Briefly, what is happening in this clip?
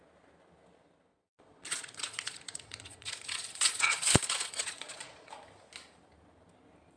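Plastic Oreo biscuit packets crinkling and rustling in a few bursts.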